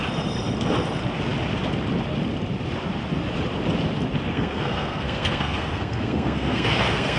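Steady wind buffeting the microphone over choppy water, with the wash of small waves around the boat.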